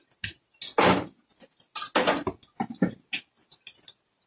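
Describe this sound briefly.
Small handling clicks and taps as a resistor and a multimeter's test probes are picked up and handled, ending in a quick rattle of about ten even clicks.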